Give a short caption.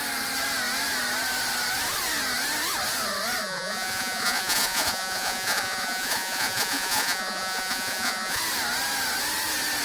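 GEPRC CineLog 35 ducted FPV drone's brushless motors and propellers whining in flight. The pitch keeps rising and falling with the throttle.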